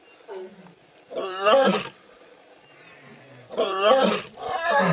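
Lionesses snarling: a short snarl about half a second in, then three loud, harsh snarls with wavering pitch, one near two seconds and two close together near the end.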